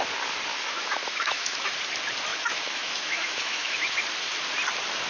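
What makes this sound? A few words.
duck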